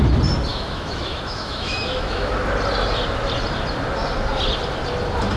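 Outdoor city street ambience: a steady background hum of urban noise with small birds chirping now and then. A transition whoosh dies away in the first second.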